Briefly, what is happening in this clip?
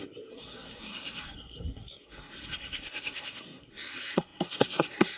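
A herd of goats bleating: many high calls overlapping one after another throughout.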